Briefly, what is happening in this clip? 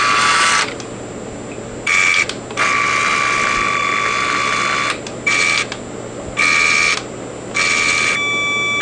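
Small electric motors and plastic gearing of a motorized LEGO truck whining.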